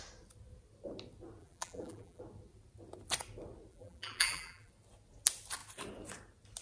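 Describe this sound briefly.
Glitter slime being squeezed, stretched and pulled apart by hand: irregular sticky crackling and popping.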